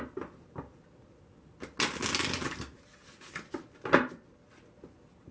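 Tarot cards being handled: a few light taps, then a burst of shuffling about one and a half seconds in that lasts about a second, followed by a few sharper card clicks and taps.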